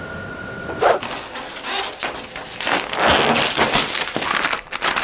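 Plastic wrap crinkling and rustling as it is peeled off a framed art print, in a run of sharp crackles starting about a second in.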